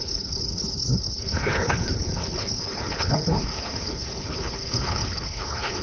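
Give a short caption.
A steady, high-pitched chorus of insects runs throughout. Over it come scattered knocks and clatters of wooden pieces being picked up from a woodpile.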